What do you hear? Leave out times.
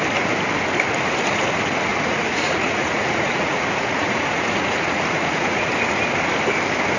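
Steady rushing of river water, an even hiss that holds unchanged throughout.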